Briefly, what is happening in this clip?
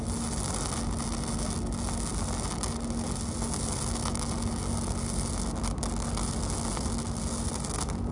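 Welding arc crackling and hissing steadily as a bead is run on a steel beam.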